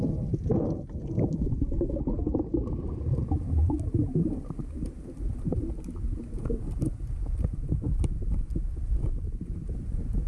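Muffled underwater rumble of water moving against a waterproof camera housing as the diver swims, with many scattered sharp clicks throughout.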